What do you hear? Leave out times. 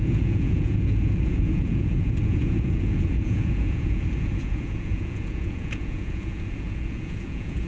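Steady low rumble of a jet airliner's engines and rushing air heard inside the cabin on final approach to landing.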